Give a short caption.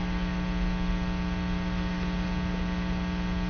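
Low, steady electrical hum from the recording chain, made of several even tones.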